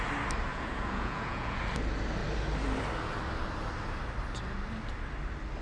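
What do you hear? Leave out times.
Steady rumble of road traffic and vehicle engines.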